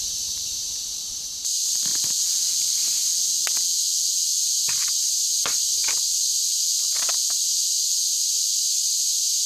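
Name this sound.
insects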